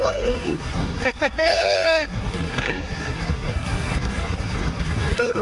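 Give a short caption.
Wind rush and the Kymco AK550 scooter's parallel-twin engine while riding at motorway speed.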